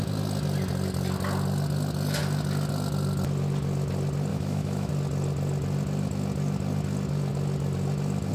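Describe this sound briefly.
Honda S2000's engine idling as it warms up.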